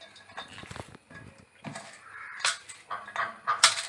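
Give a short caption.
A hand mixes shredded raw cabbage and sliced onions in a metal bowl: irregular crisp rustling, with the bowl knocking and clinking now and then.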